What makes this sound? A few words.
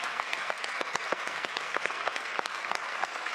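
applause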